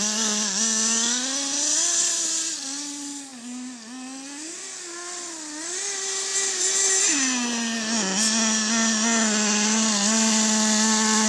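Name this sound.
RC car engine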